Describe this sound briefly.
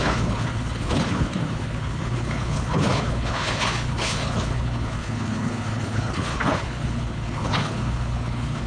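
Hyundai 140LC-9 hydraulic excavator's diesel engine running steadily, with scattered cracks and crunches of breaking wood as its bucket tears down and moves the shed.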